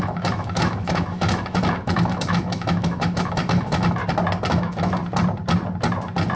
Parc de la Tourelle, Achicourt, France - Moulin d'achicourt
Achicourt (Pas-de-Calais)
Au moulin de la Tourelle, on moud encore la farine "à l'ancienne"
28 June 2020, 09:00